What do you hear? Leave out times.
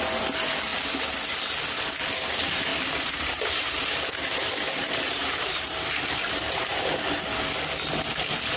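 Small bagless upright vacuum cleaner running on shag carpet with a steady motor whine, sucking up confetti and small crunchy debris that crackles and rattles through the nozzle and into the dust cup.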